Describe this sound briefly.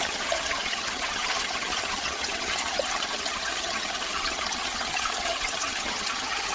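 Small tiered cement tabletop fountain running, water trickling steadily from pot to pot into the basin.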